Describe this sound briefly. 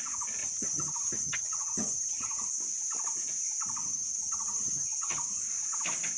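Steady high-pitched insect buzz.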